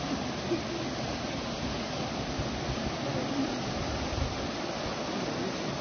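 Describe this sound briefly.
Waterfalls pouring into a rock pool: a steady rush of falling water.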